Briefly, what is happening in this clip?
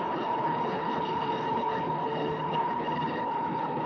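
A steam train rushing through a station at speed, its whistle sounding one long steady note over the loud rush of the carriages.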